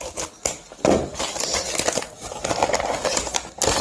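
Plastic mailer packaging crinkling and rustling as it is cut open with scissors and pulled apart by hand, with a louder crackle about a second in.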